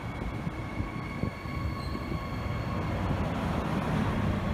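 A Transperth B-series electric train moving along the platform, its traction motors giving several steady whining tones over the rumble of the wheels on the rails. Near the end the whine starts to rise in pitch as the train gathers speed.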